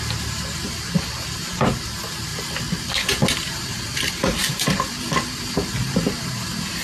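Scattered small clicks and taps from hands working a roll of tape around a gun: one sharp click about two seconds in, then a quick run of them in the middle.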